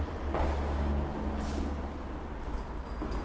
Maribor, Slovenia, Koroška c. - Stairway walk, exiting the house
A short stairway walk on Koroška street. Handheld stereo recording (Zoom H4).